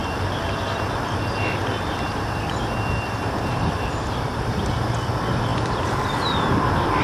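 Steady outdoor background rumble and hiss, with a few faint, thin, high bird chirps, one falling chirp near the end. The woodpecker makes no tapping.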